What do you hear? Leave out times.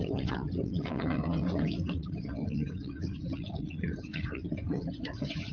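Raw pork pieces being rubbed and turned by hand in a wet plastic colander in a steel sink: irregular wet squelches and dripping splashes. A steady low hum runs underneath.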